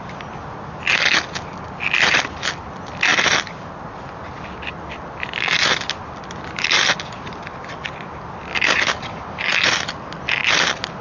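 Ferrocerium rod (fire steel) struck again and again with its striker: about ten short, sharp scrapes in irregular runs a second or so apart. Each strike throws sparks onto a tray of fine wood shavings to light the tinder.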